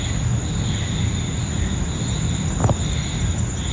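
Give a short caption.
Crickets and other insects calling.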